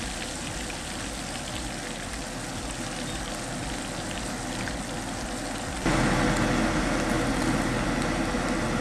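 Flour-dusted anchovies (glass minnows) deep-frying in a pan of hot oil, a steady crackling sizzle. About five and a half seconds in, the sizzle turns louder and denser.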